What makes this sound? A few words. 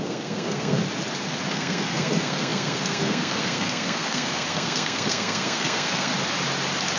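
rain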